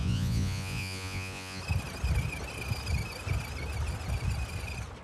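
Redcat Everest-10 RC rock crawler's electric motor and gearbox whining under throttle. The whine rises in pitch at the start, holds steady and cuts off suddenly about four and a half seconds in, with low irregular splashing underneath as the truck drives through shallow water.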